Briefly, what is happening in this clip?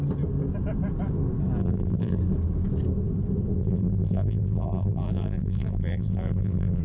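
Tuned turbocharged Ford Focus ST petrol engine heard from inside the cabin, pulling hard through the gears.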